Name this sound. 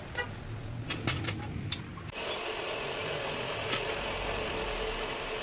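welding torch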